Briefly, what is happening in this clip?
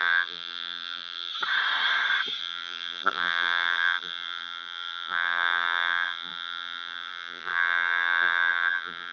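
A scuba diver breathing through a regulator.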